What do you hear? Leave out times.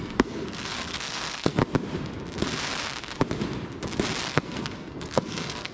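Professional fireworks display firing: launches and shell bursts in quick, unbroken succession, bang after bang.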